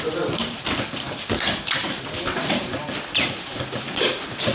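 A series of irregular sharp knocks and clacks, roughly one a second, some followed by a short high squeak that falls in pitch.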